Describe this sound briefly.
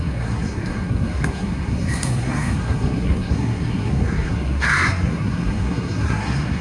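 Crows cawing now and then.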